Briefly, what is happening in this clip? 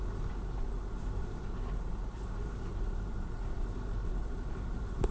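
Siemens Siwatherm TXL 2500 tumble dryer running with a load of towels: a steady low rumble and hum from the motor and turning drum.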